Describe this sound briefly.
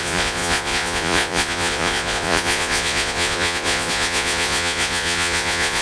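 Old crawler bulldozer's diesel engine running steadily with a rapid, even exhaust beat while it pushes snow.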